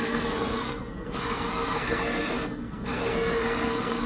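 Roland FJ-50 wide-format inkjet printer printing, its printhead carriage sweeping across the media with a steady whirring hiss. The sound dips in short lulls about every 1.7 seconds as each pass ends and the carriage turns back, twice here.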